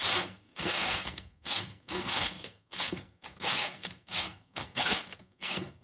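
Round chainsaw file in a Stihl file holder, run through a Stihl FF1 filing guide to sharpen a cutter on a 3/8" Picco chain: a steady series of short rasping file strokes, about two a second.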